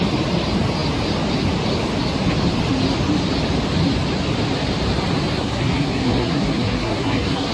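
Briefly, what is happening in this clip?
Steady rushing noise of the Jinsha River's rapids in flood, churning through a narrow rock gorge.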